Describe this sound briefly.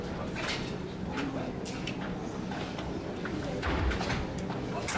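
Epee bout on a raised piste: fencers' footwork with light scattered clicks and thuds.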